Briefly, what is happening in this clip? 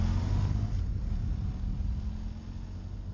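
Benelli TRK 502 X's parallel-twin engine running as the motorcycle rides along the road.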